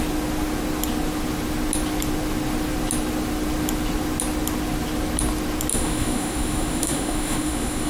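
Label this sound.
computer mouse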